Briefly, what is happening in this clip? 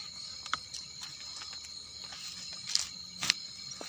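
Night insects trilling, a steady high-pitched chorus with a fine pulsing. A few sharp clicks and knocks come through it as sticks and debris are moved by hand.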